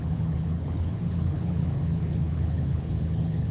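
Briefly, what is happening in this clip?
Outdoor background.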